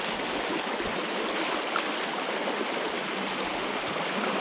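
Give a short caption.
A shallow river riffle rushing steadily over stones, with a few brief low rumbles.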